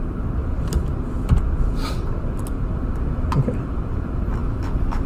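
Irregular clicks of typing on a computer keyboard, a few keystrokes spread over several seconds, over a steady room hum.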